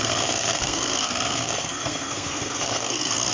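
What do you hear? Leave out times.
Electric hand mixer running steadily, its twin beaters whipping fresh cheese and cream together in a plastic bowl.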